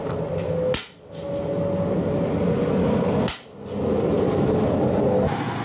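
Two sharp, ringing hammer strikes on steel, about two and a half seconds apart, over the steady rushing noise of a charcoal forge fire under blast. Near the end the background changes to a different steady sound.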